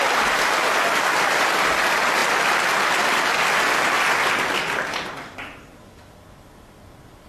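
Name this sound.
applause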